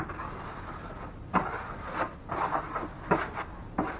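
Drywall knife scraping quickset hot mud along a ceiling corner bead in a series of short, quick strokes.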